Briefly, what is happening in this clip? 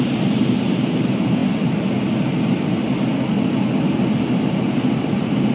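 Airliner cabin noise on the approach to landing: a steady, low rushing of engines and airflow heard from inside the passenger cabin.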